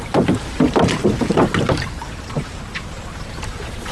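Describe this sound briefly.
Rowboat on a still pond.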